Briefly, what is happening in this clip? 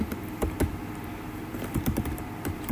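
Computer keyboard being typed on: a run of irregular key clicks.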